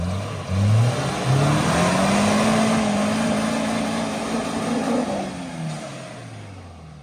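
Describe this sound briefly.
Modified Maruti Gypsy's engine revving hard.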